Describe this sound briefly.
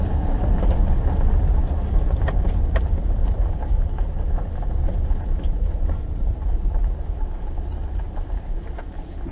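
2018 Subaru Forester driving slowly over snow: a steady low rumble of engine and tyres.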